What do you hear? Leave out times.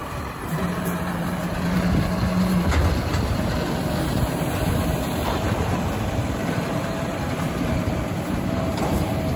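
John Deere tractor engine running while pulling a Kuhn round baler at work baling flax straw.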